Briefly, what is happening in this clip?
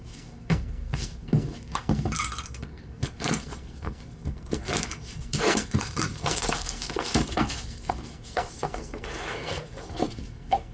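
Gloved hands opening and handling boxes of trading cards: crinkling and tearing of packaging, cardboard rubbing, and scattered sharp clicks and thunks.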